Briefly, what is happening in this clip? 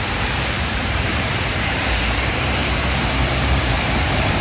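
Road traffic on a rain-wet road: buses and cars passing with tyre hiss and engine rumble.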